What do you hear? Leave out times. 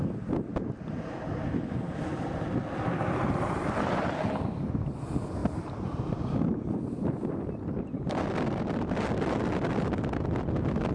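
Strong storm wind blowing across the microphone as a steady, rough rush of noise.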